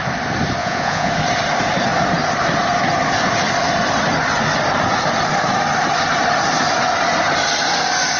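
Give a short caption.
LNER A4 three-cylinder Pacific steam locomotive 'Sir Nigel Gresley' and its train of wooden-bodied coaches running past, wheels knocking over the rail joints, with wind buffeting the microphone.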